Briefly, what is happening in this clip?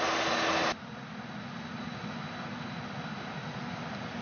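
Tractor engines of a Valtra T194 towing a John Deere 6190R through mud, running steadily.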